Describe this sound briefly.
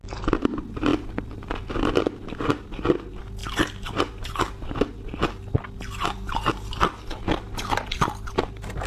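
Close-up crunching and chewing of hard clear ice: teeth snapping through thin ice sheets and grinding the pieces, a fast run of crisp crunches.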